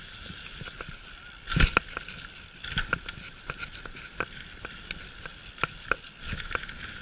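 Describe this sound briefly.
Mountain bike ridden fast down a dirt trail, heard from a camera on the bike: continuous rolling and wind noise, a steady high buzz, and frequent rattles and knocks as the bike hits bumps.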